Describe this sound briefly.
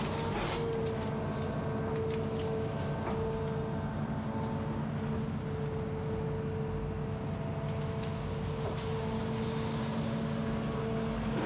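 Hitachi ZX210 amphibious excavator's diesel engine running steadily.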